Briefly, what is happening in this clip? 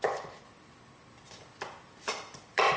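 Kitchen knife rough-chopping an apple on a wooden cutting board: irregular sharp chops of the blade hitting the board, about five loud strikes among lighter taps.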